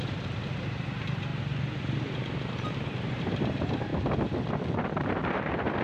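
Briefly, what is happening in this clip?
Motorcycle engine running under way, a steady low drone under heavy wind buffeting on the microphone.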